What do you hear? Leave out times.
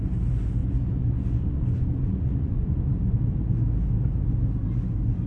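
Car interior road noise while driving in city traffic: a steady low rumble of engine and tyres.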